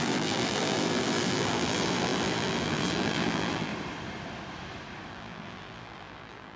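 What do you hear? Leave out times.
Boeing 737 jet engines at takeoff thrust during the takeoff roll.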